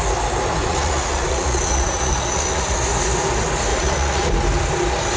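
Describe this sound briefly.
Steady low rumble and hiss of running machinery with a faint hum, unchanging throughout.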